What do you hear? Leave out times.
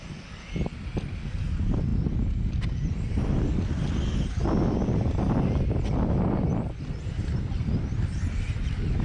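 Loud low rumble that swells and fades, over faint rising and falling whines of electric RC touring cars lapping the track.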